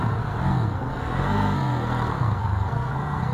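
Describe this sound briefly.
Off-road engines revving up and down in repeated rises and falls.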